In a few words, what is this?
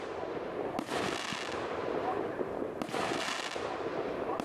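fireworks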